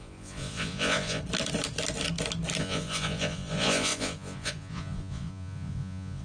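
Plastic stick packet of misutgaru grain powder crinkling and crackling as it is handled and emptied into a ceramic mug, a dense run of sharp crackles lasting about four seconds. A low steady hum sits underneath from about half a second in.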